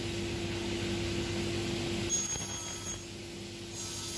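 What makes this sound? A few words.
table saw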